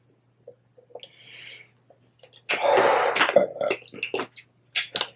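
Thin plastic water bottle crackling in the hand after a drink, loudest about halfway through, then a run of sharp crackles and clicks as its cap is screwed back on.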